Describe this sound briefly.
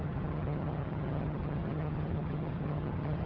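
Steady rush of wind buffeting and tyre noise from a Ferrari GTC4Lusso cruising at speed, picked up by a camera mounted on the outside of the car, with no revving.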